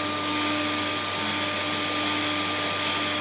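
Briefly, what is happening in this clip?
CNC router spindle cutting a block of PEEK plastic, a steady whine over a constant hiss. First comes the facing pass with a single-flute insert mill at 12,000 rpm.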